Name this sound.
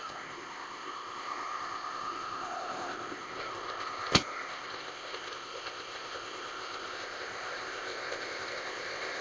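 motorcycle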